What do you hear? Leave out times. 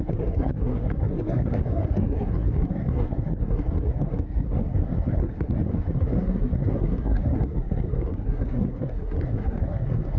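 1979 Land Rover Series 3 109" driving on a paved road at steady speed: a dense, even rumble of engine and road noise, mixed with wind buffeting the outside microphone.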